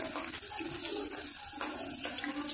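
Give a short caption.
Boiled potato slices frying in hot oil in a steel pan.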